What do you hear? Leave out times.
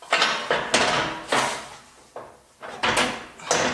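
Steel parts of an ARB swing-arm tire carrier clanking and rattling against the rear bar as it is handled and positioned, in three spells of sharp metallic knocks.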